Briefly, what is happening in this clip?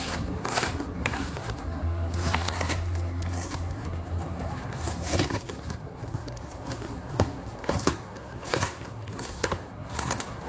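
Cardboard mailer being handled and torn open: crinkling, scraping and ripping of cardboard and packing tape.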